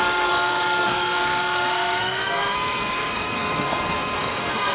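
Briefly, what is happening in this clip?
Band sawmill running with a steady pitched hum.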